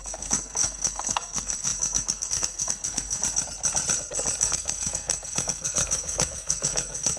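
A round plastic toy rattling and clattering without a break as a small dog noses and pushes it around over carpet.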